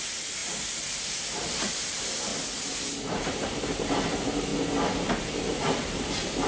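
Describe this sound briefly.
Steam locomotive Princess pulling away up a gradient.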